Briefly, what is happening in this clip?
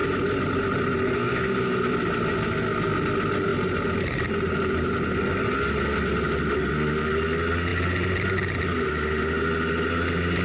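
Simson Schwalbe KR51/2 scooter's 50 cc two-stroke single-cylinder engine running under way, heard from on board. Its pitch rises and falls several times.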